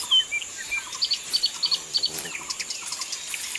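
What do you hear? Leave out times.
Forest ambience.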